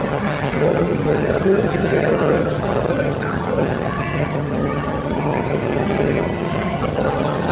Αντίκα, Ξάνθη, Ελλάδα - Metropolitan Square/ Πλατεία Μητρόπολης- 20:45
People talking distant, light traffic.